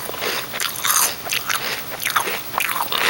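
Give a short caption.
Close chewing of Reese's Peanut Butter Puffs cereal: irregular crunches of the puffs between the teeth.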